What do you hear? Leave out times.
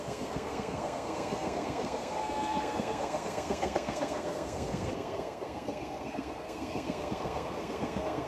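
Indian Railways express train approaching at speed.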